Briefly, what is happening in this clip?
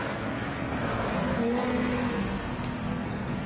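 A passing road vehicle.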